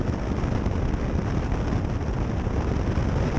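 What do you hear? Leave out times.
Cessna 152's four-cylinder Lycoming engine and propeller running steadily with airflow noise, heard inside the cockpit in level cruise.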